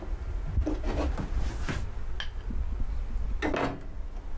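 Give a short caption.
Chisel working on a tongue-and-groove floorboard to cut away its tongue.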